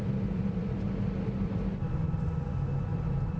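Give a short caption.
Airbus A320 cabin noise as the aircraft is pushed back: a steady low rumble and hum with several steady tones.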